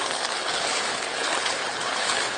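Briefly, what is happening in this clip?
Chive pancake sizzling in oil on a flat induction grill pan.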